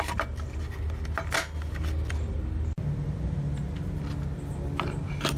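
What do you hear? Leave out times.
AA rechargeable batteries being pushed into a trail camera's plastic battery compartment against its spring contacts: a string of sharp plastic clicks and clacks, about a dozen in all.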